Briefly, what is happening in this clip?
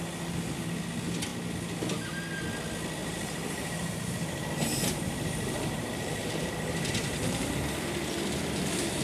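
Diesel engine of a 2009 Takeuchi TL120 compact track loader running as the machine drives on its tracks over dirt.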